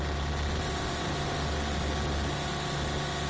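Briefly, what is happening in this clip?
Electric Compass 6HV RC helicopter in flight, heard from a camera on its frame: a steady motor-and-gear whine over the rotor's deep throbbing rumble, which swells and fades as the helicopter manoeuvres.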